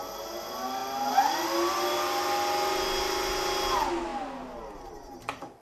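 Twin brushless electric motors of a Hangar 9 Twin Otter RC model spinning their propellers in reverse: a whine that rises about one and a half seconds in, holds steady, then winds down and fades near the end.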